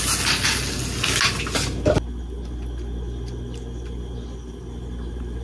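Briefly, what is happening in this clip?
Sweet chili sauce and mustard squeezed from squeeze bottles onto a salad.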